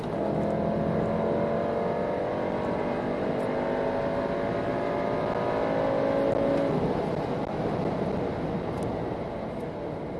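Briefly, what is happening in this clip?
Volkswagen Golf R's turbocharged 2.0-litre four-cylinder engine, running a JB4 piggyback tune, under hard acceleration from inside the cabin.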